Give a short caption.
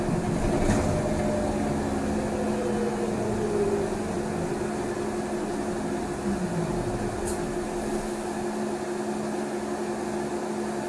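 Inside a moving trolleybus: a steady electrical hum with two held tones, while the electric traction motor whines, rising and falling in pitch as the trolleybus speeds up and slows.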